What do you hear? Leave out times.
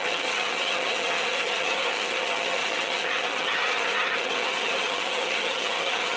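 Portable metal-cutting bandsaw running through a threaded steel rod.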